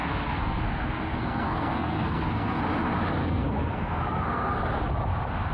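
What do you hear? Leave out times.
Road traffic at an intersection: a steady wash of tyre and engine noise from cars going by.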